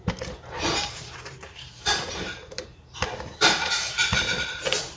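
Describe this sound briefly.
Cardstock rustling as a panel is handled and flipped.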